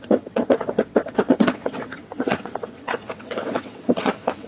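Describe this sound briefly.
Scissors cutting open a cardboard shipping box: irregular snips and scrapes, in quick runs, as the blades work through the cardboard.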